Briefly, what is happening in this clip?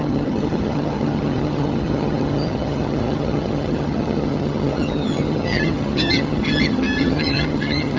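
Steady low rumble of an Airbus A330 jet airliner on approach, mixed with wind noise on the microphone.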